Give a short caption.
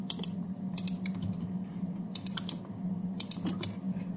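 Computer mouse clicks and keyboard keystrokes, scattered singly and in small quick clusters, over a steady low hum.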